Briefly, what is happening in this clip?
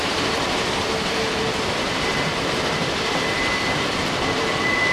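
Open-sided railroad passenger cars rolling past close by, a steady rumble of steel wheels on rail.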